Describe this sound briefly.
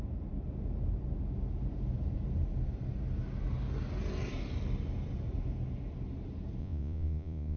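Steady low rumble of a car's engine and tyres heard from inside the cabin while driving slowly.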